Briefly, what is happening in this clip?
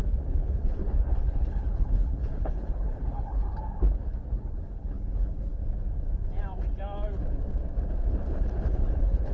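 Rally car engine revving hard, rising and falling through gear changes, heard from inside the cabin over a heavy rumble of tyres on loose gravel.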